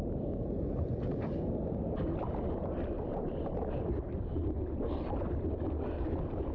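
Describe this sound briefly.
Steady, loud rumble of wind and moving water on a low-set action camera's microphone, with ocean water sloshing and splashing against the camera and surfboard.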